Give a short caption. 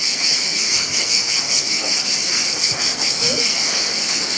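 A steady, high-pitched insect chorus shrilling throughout.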